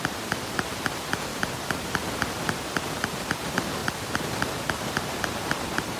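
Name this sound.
ticking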